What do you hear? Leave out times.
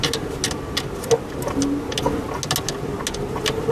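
Small pallet-wood blocks knocking and clicking against each other and the plywood board as they are set down and shuffled into place: faint, irregular light clacks.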